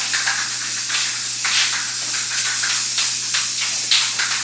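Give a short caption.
Aerosol spray paint can hissing in long continuous bursts as paint is sprayed onto a wall, with a few short breaks where the nozzle is released.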